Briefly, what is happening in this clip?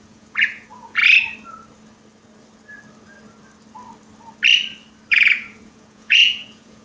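Asian pied starling (jalak suren) calling loud and shrill.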